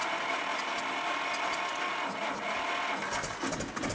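Ursus C-325's two-cylinder diesel engine turning over on its starter with a steady mechanical whirr and regular clicks, then catching about three seconds in and starting to run with heavier, quicker knocks.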